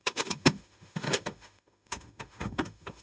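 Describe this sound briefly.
Plastic parts being handled.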